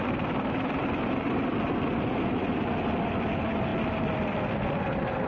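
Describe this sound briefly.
Yamaha XT250's single-cylinder four-stroke engine running under way on the road, over steady wind rush. Its note rises and falls with the throttle.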